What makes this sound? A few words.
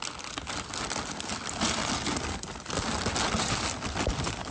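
plastic bag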